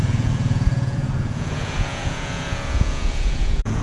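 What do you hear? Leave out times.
A small engine, typical of a motorbike, running close by on the street.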